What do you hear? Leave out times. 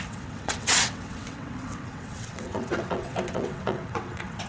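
Irregular light clicks, knocks and rustles of hands working on a go-kart beside its engine, with a faint steady hum underneath.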